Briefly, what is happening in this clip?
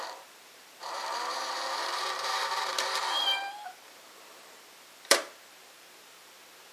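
Cat meowing.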